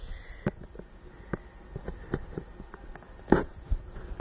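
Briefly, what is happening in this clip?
Irregular knocks, clicks and crackles of a cardboard box and its plastic wrapping being handled and opened.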